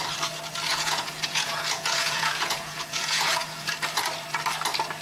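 A spoon stirring sugar syrup in a pot, scraping and clinking against the pot in quick irregular strokes while the sugar dissolves. A steady low hum runs underneath.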